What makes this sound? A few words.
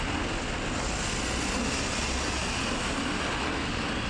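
road traffic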